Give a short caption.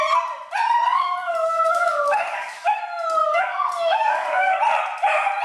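Dog whining and howling nonstop in excited greeting, a long run of high cries that rise and fall.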